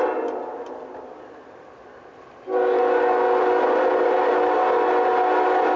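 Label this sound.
train horn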